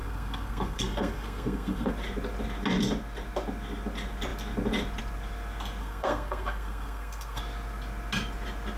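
Scattered small metal clicks, taps and scrapes of screws being fastened into a 3D printer's aluminium frame by hand. Sharper knocks come about two and a half seconds in and about five and a half seconds in, over a steady low hum.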